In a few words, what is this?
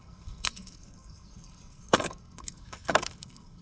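fishing reel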